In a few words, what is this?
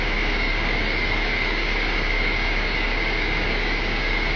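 diesel engine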